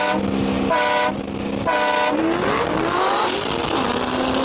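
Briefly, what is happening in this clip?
Two modified Corvette V8s running on the street.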